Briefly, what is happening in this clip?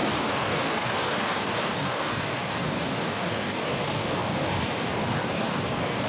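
Ocean surf.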